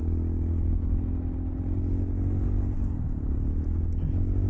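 Honda Monkey 125's single-cylinder four-stroke engine running under way, heard from the rider's seat. The engine note dips and climbs again twice, about three seconds in and near the end. The rider says the freshly repaired clutch is still slipping a little.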